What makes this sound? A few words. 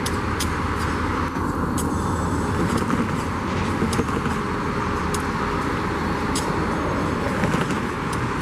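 locomotive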